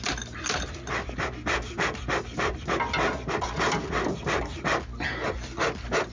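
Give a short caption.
Beekeeper's smoker bellows squeezed over and over, each squeeze a breathy puff of air driven through the smouldering wood chips to stoke the smoke.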